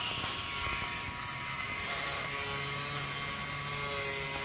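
Small electric cooling fans on an RC car's speed controller and motor running with a steady buzz and thin whine; a faint low hum joins a little past halfway.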